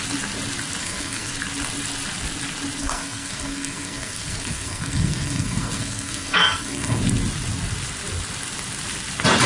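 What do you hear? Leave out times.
Teriyaki-glazed pork ribs sizzling steadily on an electric grill plate, with a handful of sharp pops here and there.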